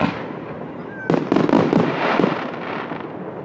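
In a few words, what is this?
fireworks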